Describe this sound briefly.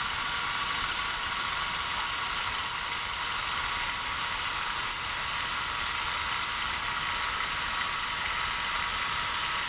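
Magic Chef 20-pound washer filling with water for the wash: a steady hiss of water spraying into the tub through the fill valve.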